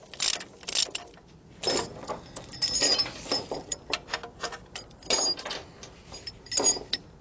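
Ratchet chain binder on a trailer tie-down being cranked loose, its pawl clicking with each stroke of the handle, while the slackened steel chain clinks and rattles with bright metallic ringing around the middle.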